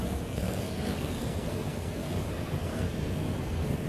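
Engines of several slingshot race cars running together as the pack laps the track.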